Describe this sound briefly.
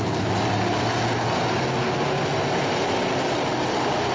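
A pack of dirt-track stock car engines running together as the cars circle the oval, a loud steady drone whose pitch wavers as the cars pass.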